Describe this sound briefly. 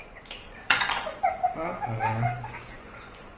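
Small clicks of plastic game pieces.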